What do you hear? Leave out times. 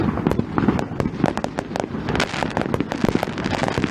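Fireworks display.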